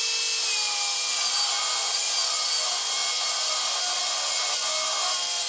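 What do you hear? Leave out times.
Electric power tool running with a steady whine and hiss.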